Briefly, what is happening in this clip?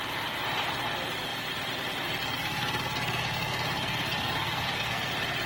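Steady engine and machinery drone of a construction-site background.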